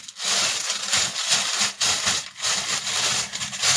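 Rustling of garments being handled, in several long swishes with short breaks between them.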